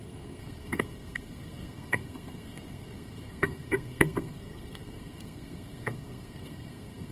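Light sharp taps on the bird feeder, scattered, with a quick run of four about halfway through, as a house sparrow moves about on the feeder.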